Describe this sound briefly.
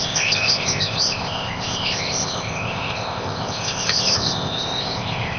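Small songbirds chirping, trilling and whistling continuously, with many overlapping calls.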